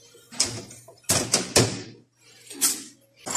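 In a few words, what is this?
transmission parts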